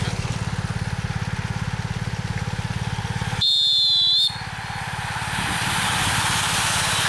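An engine running close by with a steady, rapid low throb. About three and a half seconds in, a sharp high tone sounds for about a second and stops suddenly.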